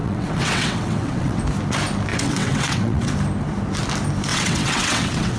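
Cloth rustling and swishing as a printed saree is handled, unfolded and spread out on a table, in several separate swishes with a sharp tap about one and a half seconds in; a faint steady low hum runs underneath.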